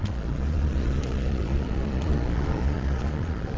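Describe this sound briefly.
Downtown street traffic.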